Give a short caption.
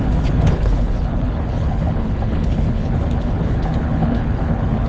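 Steady road noise inside a moving car's cabin: a low tyre and engine rumble at highway speed.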